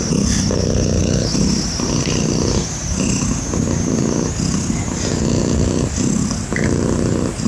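Domestic cat purring softly, the low purr swelling and fading in pulses about a second long with each breath.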